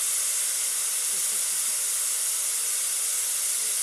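Compressed air hissing steadily out of the open drain valves of two truck air tanks, carrying a fine spray of water: the tanks are being drained of the moisture that built up in them.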